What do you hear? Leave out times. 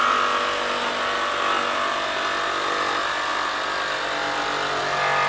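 Makita XVJ01Z 18V brushless barrel-grip jigsaw cutting through plywood.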